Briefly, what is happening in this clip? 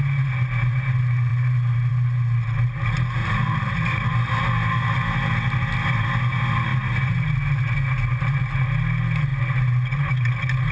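Side-by-side utility vehicle's engine running steadily as it drives along a rough dirt trail, heard from inside the cab. Its pitch rises and falls several times as the throttle changes.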